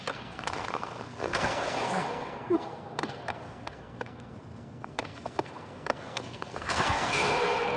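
Hockey stick blade clicking and knocking against pucks on the ice during stickhandling and shots, with skate blades scraping the ice. About six and a half seconds in there is a longer, louder scrape with a ringing tone that fades near the end.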